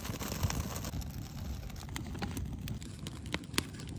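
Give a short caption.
Wood fire of split kindling crackling, with irregular sharp pops and snaps over a steady hiss.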